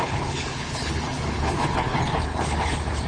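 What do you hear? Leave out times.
Heavy diesel earthmoving machinery running steadily under load.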